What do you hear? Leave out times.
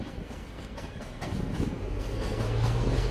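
Freight train of container wagons rolling past close by behind a diesel locomotive, its wheels clicking repeatedly over rail joints under a steady rumble.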